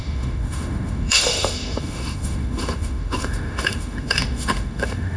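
Worn Sunbeam Alpine water pump turned by hand, its impeller clinking against the housing: one sharp metallic clink about a second in and a few lighter clicks about three and a half seconds in. The pump binds as it turns because the impeller is touching the case.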